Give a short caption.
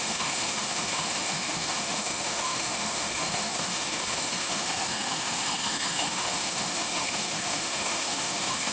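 600 g of green coffee beans tumbling and rattling in the drum of a 3 kg Mill City coffee roaster turning at 80 rpm.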